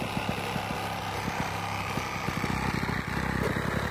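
A small cordless power saw running flat out as its blade cuts through a log, a rapid, steady buzz of strokes, with a Silky hand saw sawing the same log alongside.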